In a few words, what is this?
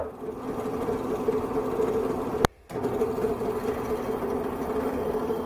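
drill press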